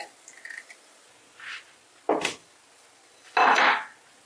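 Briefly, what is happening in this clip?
Hand-handling of bench grinder parts and grinding wheels on a wooden workbench: faint small clicks and rubs.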